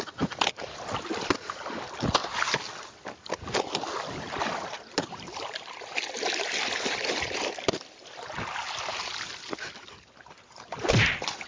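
Wet clothes being beaten by hand against washing stones at the water's edge: repeated sharp slaps at irregular intervals, with water splashing between them.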